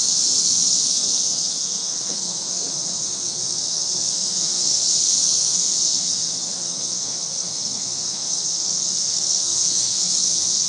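Peak chorus of 13-year periodical cicadas: a loud, high-pitched, unbroken drone that goes up and down, swelling and fading in slow waves about every five seconds.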